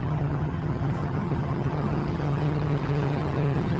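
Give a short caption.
Steady traffic noise with a vehicle engine running nearby, a low hum that drifts a little in pitch over the road noise.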